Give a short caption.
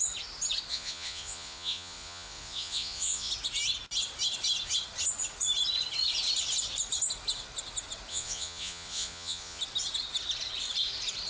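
Finches chirping and twittering: a dense, continuous chorus of high chirps that swells and fades.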